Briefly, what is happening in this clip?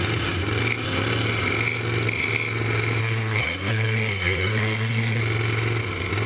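Racing lawn mower engine running hard, heard from the mower itself, rising and falling in pitch as the throttle opens and closes, with the engines of other racing mowers around it.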